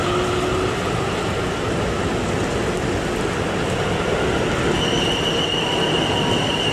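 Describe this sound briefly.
South Western Railway electric multiple unit running along the platform and away, with high-pitched whines that come and go over its running noise.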